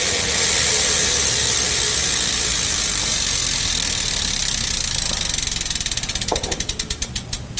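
Road bike's rear freewheel ticking as the wheel coasts to a stop after pedaling ends: a fading whir, then clicks that slow down and stop near the end.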